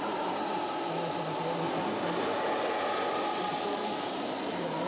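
Model jet turbine of an RC F/A-18 running at low thrust while the model taxis, a steady roar with a high-pitched whine that rises and then falls in pitch about midway.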